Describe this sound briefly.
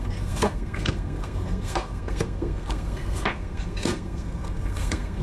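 Playing cards being dealt onto a card table.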